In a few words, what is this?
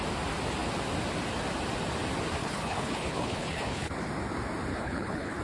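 river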